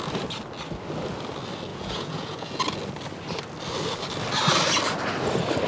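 Rustling and scraping of a person moving about in a large folded-paper boat, with scattered small knocks. It gets louder for about a second near the end.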